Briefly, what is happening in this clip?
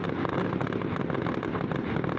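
Fireworks display going off: dense, continuous crackling with many sharp pops and small bangs.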